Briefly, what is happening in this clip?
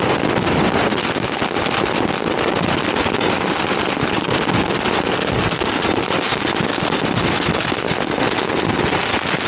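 Steady, dense crackle of many firecrackers going off at once, a continuous barrage of rapid pops with no single bang standing out.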